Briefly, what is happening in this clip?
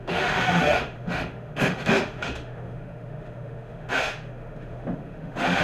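A cardboard shipping box being folded and sealed with a handheld packing-tape gun: several short screeches of tape pulled off the roll, among knocks and scrapes of cardboard flaps. A low steady hum runs underneath.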